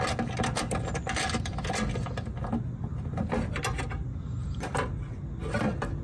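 An old dual run capacitor being handled and worked out of its metal mounting strap inside an air-conditioner condenser cabinet: a string of irregular clicks and light metal knocks over a steady low hum.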